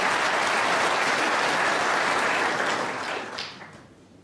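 Snooker arena audience applauding a break, dying away about three seconds in. A single sharp click comes at the very end as the cue tip strikes the cue ball.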